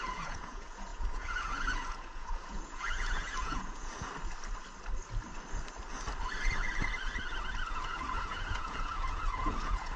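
A spinning reel being cranked to bring in a hooked char, over a steady low rumble with scattered ticks and knocks.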